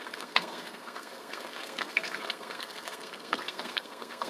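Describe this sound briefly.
Chili-paste chicken stew simmering and bubbling in a pan while two wooden spatulas stir and turn it. Scattered clicks and scrapes of wood against the pan run through it.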